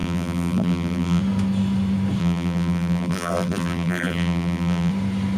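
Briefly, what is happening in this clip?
Steady low hum of an energized AC contactor coil.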